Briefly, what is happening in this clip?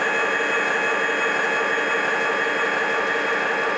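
Model diesel locomotive's engine sound running steadily at one unchanging pitch, a constant drone of several tones.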